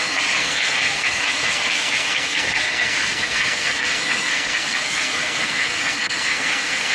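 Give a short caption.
Durango & Silverton narrow-gauge steam locomotive No. 481, a K-36 2-8-2, running at speed, heard from inside a moving car pacing it: a steady hiss and rumble mixed with road and wind noise.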